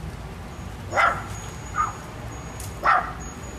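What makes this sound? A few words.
animal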